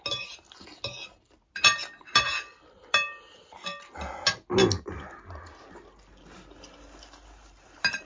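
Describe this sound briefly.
Metal forks and spoons clinking and scraping against ceramic plates while two people eat noodles.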